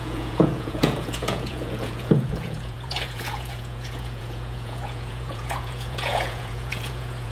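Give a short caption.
Aquarium water splashing and dripping as a mesh fish net is swept through a tank and lifted out, in a series of irregular splashes. A steady low hum runs underneath.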